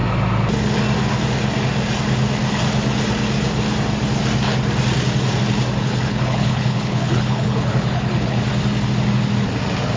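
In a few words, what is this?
fire engine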